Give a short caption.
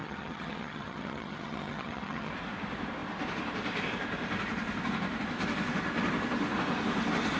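Two steam locomotives double-heading a passenger train, an LNWR Webb Coal Tank 0-6-2T leading a Midland 0-6-0, working under steam with their exhaust beats and the rumble of the train growing louder as they approach.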